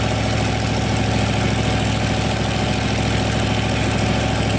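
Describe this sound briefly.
Engines of a GMC 400 4x4 pickup and a 7.3 diesel school bus revving hard under load as the two vehicles pull against each other.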